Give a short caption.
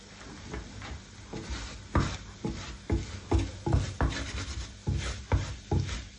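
Utensil stirring and scraping in a frying pan: a quick, irregular run of clicks and knocks over a faint sizzle.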